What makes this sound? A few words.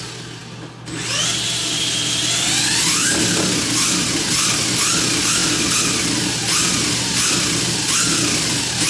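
RC car motor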